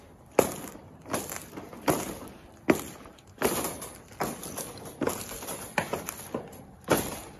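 Footsteps of a person walking at an even pace, about a dozen steps, one every three-quarters of a second.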